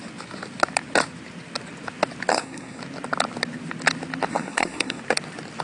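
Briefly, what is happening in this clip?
A Border Terrier chewing and biting a plastic water bottle, the plastic crackling and crunching in irregular sharp clicks.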